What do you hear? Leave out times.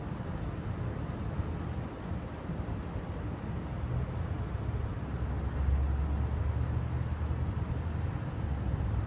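A patrol car's engine idling close by.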